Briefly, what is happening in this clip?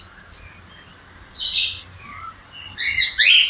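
Sun conures calling.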